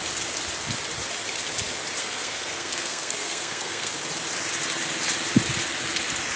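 Heavy rain falling steadily, an even hiss of rain on surfaces, with one brief knock a little under five and a half seconds in.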